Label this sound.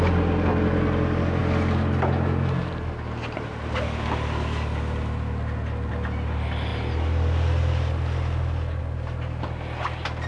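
motor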